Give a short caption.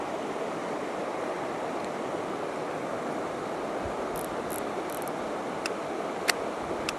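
Steady rush of flowing stream water.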